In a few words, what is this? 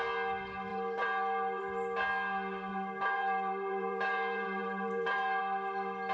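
church bell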